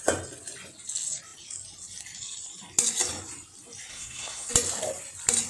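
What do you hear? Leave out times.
Metal spatula scraping and knocking against a wok while fish pieces with curry leaves are stirred, over a steady sizzle of frying.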